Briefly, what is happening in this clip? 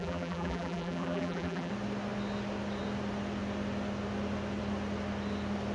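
Steady hum of running surgical equipment: an even, unbroken motor-like drone with a strong low tone.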